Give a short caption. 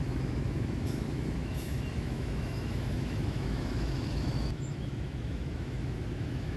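Steady city street traffic noise, a continuous low rumble of passing engines.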